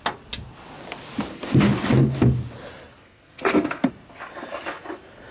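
Scattered knocks and clicks with some rustling, with two short, low, muffled bursts about one and a half and three and a half seconds in.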